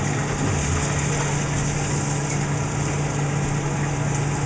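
Steady low hum of a kitchen appliance motor running, with an even faint hiss over it and no change throughout.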